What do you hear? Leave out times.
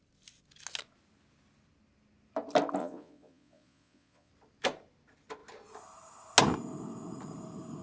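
A kitchen knife cuts through raw chestnut shells on a cutting board and pares them in the hand: sharp, separate cuts and scrapes at irregular intervals.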